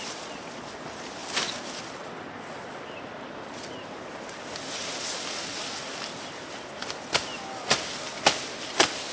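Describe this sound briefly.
Tall grass being cut by hand: sharp cracks as the thick stalks are chopped through.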